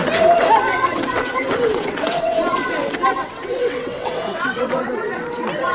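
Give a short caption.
Indistinct chatter of several people's voices overlapping, with scattered short clicks and knocks.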